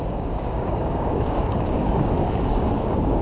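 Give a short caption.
Wind buffeting an action camera's microphone during a parachute descent to landing: a steady, deep rush with no distinct events.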